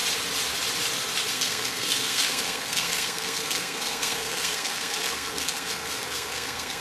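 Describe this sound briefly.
Fried rice sizzling in a nonstick frying pan as it is stirred with a silicone spatula: a steady frying hiss with fine crackles throughout.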